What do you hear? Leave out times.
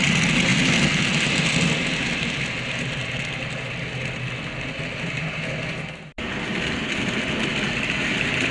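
N scale model freight train running on its track close to a small camera microphone: a steady rushing, clicking noise of the little metal wheels on the rails and the locomotive's motor.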